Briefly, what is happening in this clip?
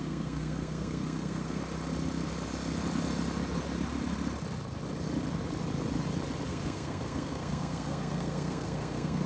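Motorcycle engine running steadily on the move, with a constant low engine tone under road and wind noise.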